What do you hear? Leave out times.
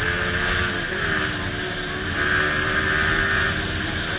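Yamaha MT-15's 155 cc single-cylinder engine running under way, its pitch rising and dipping slightly as the throttle changes, with wind rushing over the microphone.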